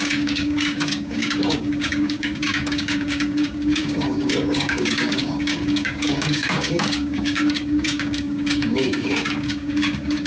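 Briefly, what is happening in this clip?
Sole treadmill motor running with a steady whine, under the quick irregular patter of a corgi's paws and nails on the moving belt.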